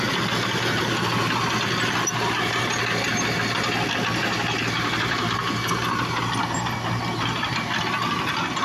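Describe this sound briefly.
Diesel engine of a Komatsu D31PX crawler dozer running under steady load, with metallic rattling from the tracks.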